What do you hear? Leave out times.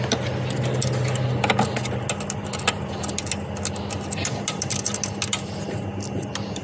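Scattered small metal clicks and clinks of a hand tool working a fender bolt and washer.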